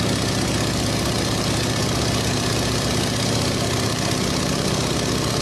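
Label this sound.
engine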